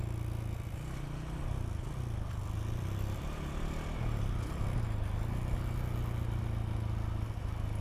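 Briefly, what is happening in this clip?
Motorcycle engine running under way, its note rising and falling with the throttle, with wind rushing over the microphone.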